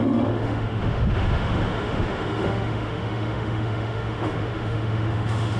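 Steady low mechanical hum over a faint even background noise, the hum stopping abruptly just before the end.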